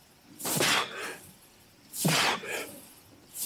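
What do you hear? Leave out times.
A man's forceful breaths with a short grunt, one on each leg-press repetition.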